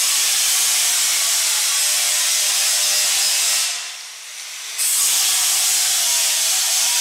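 Power cutting tool running and cutting. It is loud and steady, eases off briefly about four seconds in, then cuts again.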